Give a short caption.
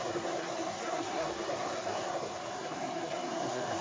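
Small helicopter idling on the ground with its rotors turning: a steady engine noise with a thin, high, constant whine over it.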